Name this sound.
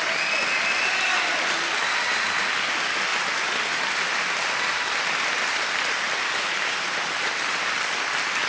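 applause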